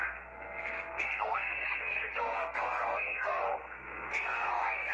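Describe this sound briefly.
A man's voice coming through a CB radio's speaker on lower sideband: narrow, thin-sounding speech over a steady low hum, as the other station answers after being handed the channel.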